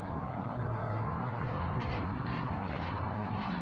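Diesel engine of a 2011 International DuraStar truck idling: a steady low hum.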